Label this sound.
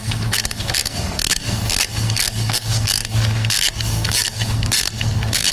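ratchet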